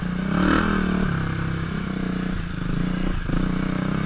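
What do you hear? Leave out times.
Supermoto motorcycle engine heard from the rider's seat, revving up and falling back again and again as the throttle is opened and closed on sand and a dirt trail. There is a few brief bumps along the way.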